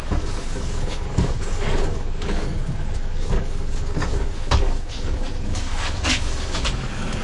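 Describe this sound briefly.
Suzuki 115 hp four-stroke outboard motor idling with a steady low hum, with a few knocks from the boat.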